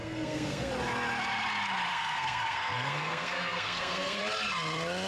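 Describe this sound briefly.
Lada and BMW E30 rally cars driven hard one after another: each engine revs up and drops back repeatedly through gear changes and lift-offs, with tyre squeal as the cars slide through corners. The sound changes abruptly several times as one car gives way to the next.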